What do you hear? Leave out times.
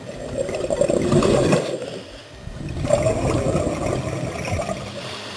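Scuba diver breathing through a regulator underwater.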